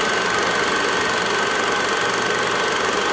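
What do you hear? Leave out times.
A machine running steadily, engine-like.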